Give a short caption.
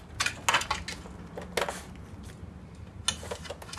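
A Shiba Inu pawing and scrabbling at its wooden doghouse and half-door.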